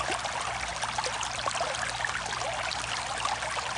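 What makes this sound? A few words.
aquarium water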